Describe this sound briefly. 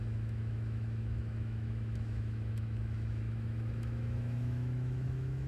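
Turbocharged 2.2-litre four-cylinder engine from a 1990 Dodge Daytona Shelby VNT, heard from inside the car while driving. The steady engine note rises slowly in pitch.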